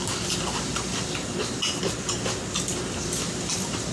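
Eating sounds: a fork working through a plate of salad and the chewing of crisp lettuce, heard as faint, irregular small clicks and crunches, with one sharper click just under two seconds in.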